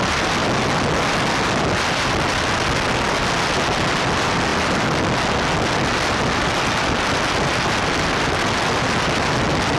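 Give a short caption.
Loud, steady rush of wind over a motorcycle-mounted camera's microphone at road speed, mixed with the motorcycle's engine and road noise.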